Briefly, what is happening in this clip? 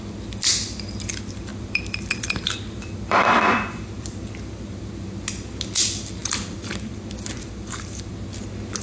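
Glossy slime being stretched, folded and kneaded with foam beads and sprinkles in a glass dish. A few separate sharp clicks and taps come first.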